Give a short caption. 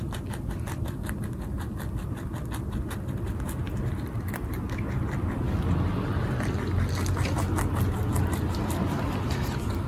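Netherland Dwarf rabbit chewing a freshly harvested broccoli stalk fast.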